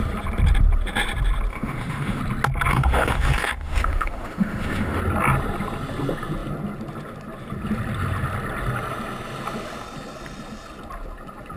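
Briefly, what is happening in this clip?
Underwater sound of a scuba diver breathing through a regulator.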